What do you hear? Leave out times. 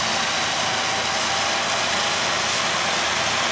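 John Deere 7530 tractor's engine working under load, together with its front flail mower and rear Agrator rotary top miller running: a steady, dense mechanical noise.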